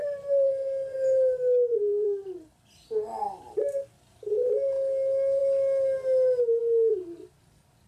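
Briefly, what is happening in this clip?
Puter pelung (Barbary dove) cooing.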